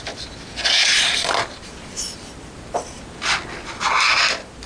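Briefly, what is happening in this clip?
Paper pages of a picture book being turned by hand.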